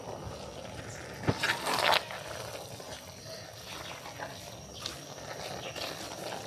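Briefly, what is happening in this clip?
Food cooking in a pot: a steady sizzling noise, with occasional knocks and clinks of a utensil against the pot.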